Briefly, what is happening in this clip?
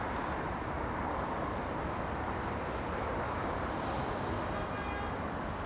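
City street traffic: a steady wash of passing cars.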